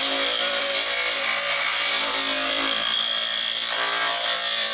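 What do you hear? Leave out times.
Ryobi bench grinder's wheel grinding a steel saw blade down to a knife profile.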